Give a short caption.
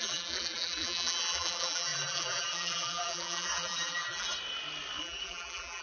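Handheld angle grinder with a cutting disc sawing through a hollow concrete block, a loud grinding whine.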